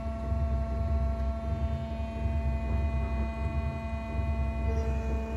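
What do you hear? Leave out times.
Addison DB40F CNC pipe bending machine running with a steady hum. A higher whir cuts in briefly several times as the bending axes move.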